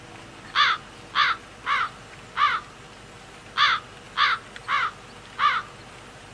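Crow cawing: eight harsh caws in two runs of four, a little over half a second apart.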